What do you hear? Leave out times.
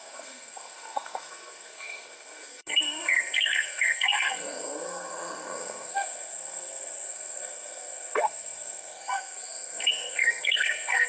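Cats meowing.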